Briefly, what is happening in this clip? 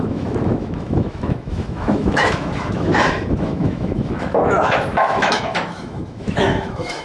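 Metal clinks and knocks of a socket on a long steel bar being worked against a tight bolt.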